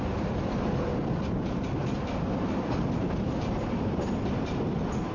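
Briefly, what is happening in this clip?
Tatra tram running along the track, heard from aboard: a steady rumble.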